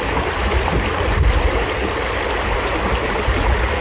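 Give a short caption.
Steady rush of flowing stream water, with a few short low thumps on the microphone.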